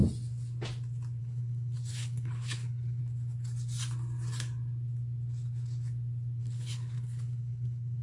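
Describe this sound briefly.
Cardstock cards being flipped through by hand: a run of short papery rustles and slides.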